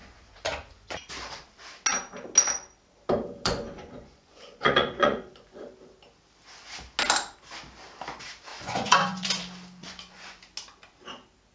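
Steel tooling clanking and clinking against a lathe's tool post and carriage as it is handled and set up: a run of irregular knocks, some with a short metallic ring.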